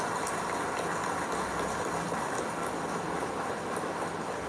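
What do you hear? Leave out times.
Applause from a crowd, many hands clapping together, slowly easing off.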